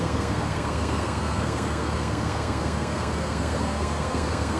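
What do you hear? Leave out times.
Steady engine and road noise heard from inside a city transit bus.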